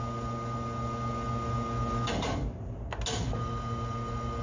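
Steady machine hum with a faint high tone. About two seconds in it is broken by a short noisy rush, and a second later by a sharp click, before the hum carries on.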